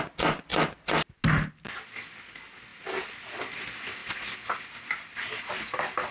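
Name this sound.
chopping knife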